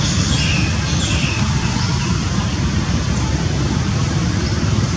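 Steady low outdoor rumble, with a few faint high chirps in the first two seconds.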